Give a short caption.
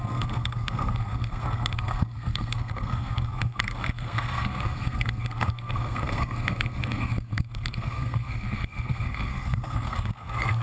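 Steady rumble and rattle of a bike-mounted camera on a cyclocross bike racing over sand and bumpy dirt, with many small knocks as the bike jolts.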